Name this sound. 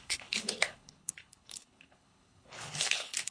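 plastic bag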